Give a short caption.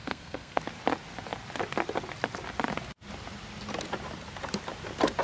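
Rain falling on the water and the bank: a steady hiss with many irregular drop hits.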